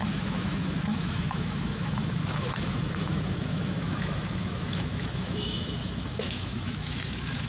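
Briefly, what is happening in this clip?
Outdoor ambience.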